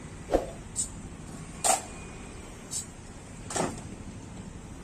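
Cadets' rifle drill: a squad working rifles up to the present arms in unison, each drill movement a sharp slap or knock of hands and rifles. Five such cracks, unevenly spaced about a second apart.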